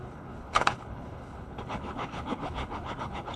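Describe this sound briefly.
Hand saw cutting a dry branch in quick back-and-forth strokes, in two short runs. Between and after them come single sharp cracks and knocks of dry sticks being handled and piled to build a wood fire.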